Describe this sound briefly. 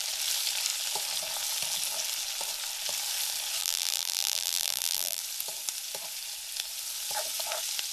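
Chopped shallots sizzling in hot oil in an iron wok-style pan, a steady frying hiss, while a spatula stirs them with frequent knocks and scrapes against the pan.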